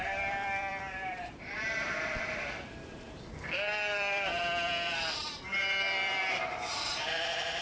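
Sheep bleating: about five long baas, one after another, with short gaps between them.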